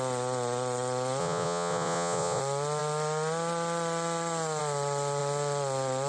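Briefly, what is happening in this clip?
Gasoline chainsaw ripping lengthwise down through a log, the engine running at high revs with its pitch wavering under the load of the cut.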